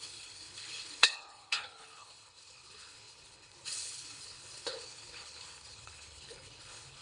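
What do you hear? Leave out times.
Egg and sliced onion frying with a sizzle in a wok while a metal spatula scrapes, turns and breaks it up. Sharp ringing clanks of the spatula against the wok.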